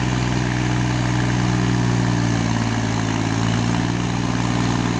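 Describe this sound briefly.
Farm tractor's diesel engine running steadily under load as it churns through a flooded paddy field on cage wheels.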